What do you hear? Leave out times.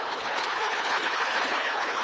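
Ride-on miniature steam railway train running along its track: a steady rushing running noise, with a few faint clicks scattered through it.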